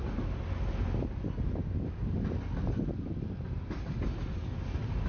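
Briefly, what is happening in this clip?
Tropicana juice train's insulated boxcars rolling past close by: a steady rumble of wheels on rail, with the clickety-clack of wheels crossing rail joints.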